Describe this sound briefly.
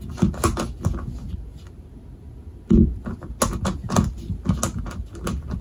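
Plastic clatter of a speedcubing twisty puzzle being turned quickly by hand: runs of rapid sharp clicks broken by short pauses.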